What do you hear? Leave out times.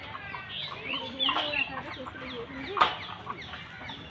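Birds calling outdoors.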